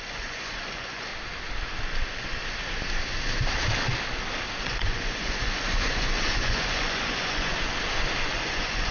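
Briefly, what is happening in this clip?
Whitewater rapids rushing past a kayak at high water, growing steadily louder.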